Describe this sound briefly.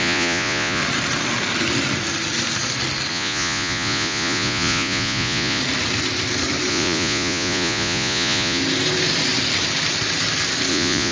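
Märklin H0 model V 200 diesel locomotive running on the track with its passenger coaches: the steady whir of the model's electric motor and the rolling of its wheels on the rails.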